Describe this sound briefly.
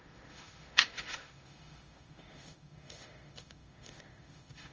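Sharp clicks of dissecting instruments being picked up and set down on a metal dissection tray.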